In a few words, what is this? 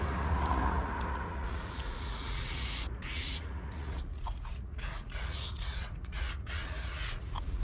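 spray can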